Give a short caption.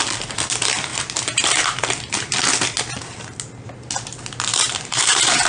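Foil trading-card pack wrappers being torn open and crinkled by hand, in three or four spells of crackling with quieter pauses between.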